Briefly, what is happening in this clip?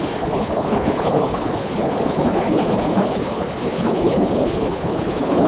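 Thunderstorm.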